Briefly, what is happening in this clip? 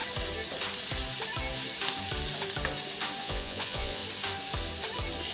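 Chopped garlic, ginger and green chillies sizzling steadily in hot oil in a nonstick frying pan, stirred with a spatula.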